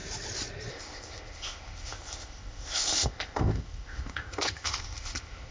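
Paper inner sleeves and a vinyl record being handled: faint rustling and sliding, with a louder scuff and a soft knock a little past halfway and a short click soon after.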